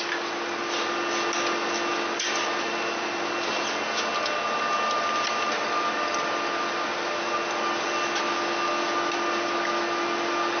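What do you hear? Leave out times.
A steady machine hum, with scattered light clicks and knocks from hands handling parts around a bracket in a vehicle's engine bay.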